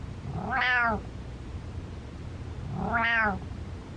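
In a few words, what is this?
cat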